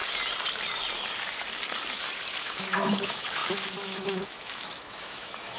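Water pouring from a metal watering can onto soil, a steady hiss that fades out about five seconds in. A fly buzzes briefly around the middle.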